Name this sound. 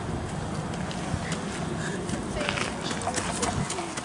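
voice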